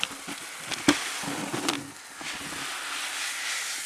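Dry grain poured into a feeder: a continuous rattling hiss with a couple of sharp knocks about one and two seconds in, stopping abruptly near the end.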